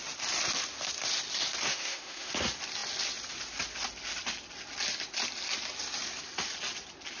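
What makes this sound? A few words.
clothing rustle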